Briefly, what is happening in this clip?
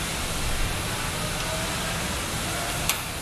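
Steady din of an automotive assembly plant floor.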